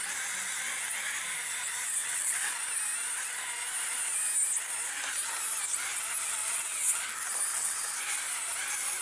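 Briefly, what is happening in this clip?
Cordless angle grinder with a wire wheel scouring rust and scale off the hub face of a brake drum, a steady, high scraping whir.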